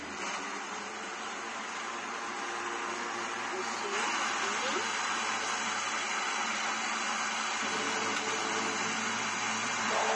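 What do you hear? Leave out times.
Countertop electric blender running, mixing instant yeast into a creamy liquid bread batter.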